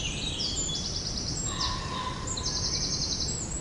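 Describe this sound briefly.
Songbirds chirping and trilling in quick, high phrases.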